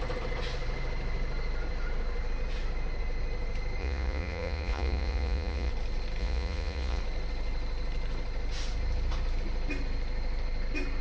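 Municipal water tanker truck running close by, a steady low engine rumble with a thin steady whine over it.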